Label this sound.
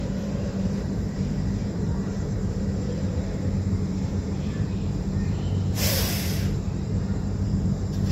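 ambience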